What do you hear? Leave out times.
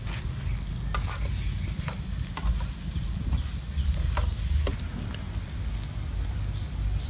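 Minced eel stir-fry sizzling in a metal wok on a portable gas stove, with a handful of sharp clicks from a ladle against the pan and plastic containers, over a low steady rumble.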